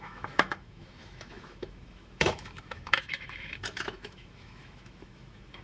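Plastic food containers handled on a countertop: a series of sharp clicks and knocks, the loudest about two seconds in, as the lid comes off a plastic tub of burrata cheese.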